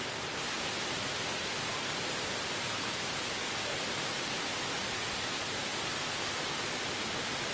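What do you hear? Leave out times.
Steady, even rushing noise that runs without a break.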